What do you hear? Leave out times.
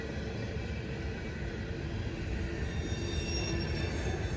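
Freight train passing close by: steel wheels rolling over the rails with wheel squeal.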